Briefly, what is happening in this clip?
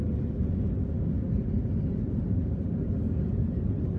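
Airbus A321-200 jet airliner climbing out after take-off, heard from inside the cabin: the engines at climb power make a loud, steady, deep rumble with no change in pitch.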